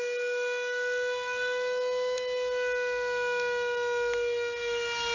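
Beko WM5140W washing machine's brushed universal motor, hot-wired straight to the mains and running free with its belt off. It gives a loud, steady high whine whose pitch wavers slightly.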